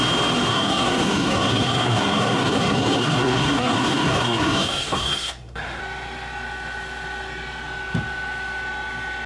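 Cordless drill with a 5/8-inch spade bit boring through a kitchen-counter desktop at steady speed; it stops about five seconds in. A handheld stick vacuum then runs steadily and more quietly over the freshly drilled hole, and switches off near the end.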